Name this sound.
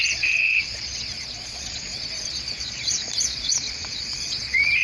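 frog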